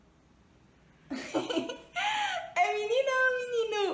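A toddler's high-pitched voice answering after about a second's pause: a few short sounds, then one longer drawn-out one.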